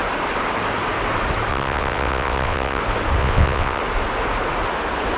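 Steady rush of river water with a low wind rumble on the microphone and a soft low bump a little past halfway.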